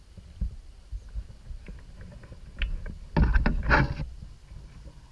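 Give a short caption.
Fishing rod and spinning reel handled in a kayak.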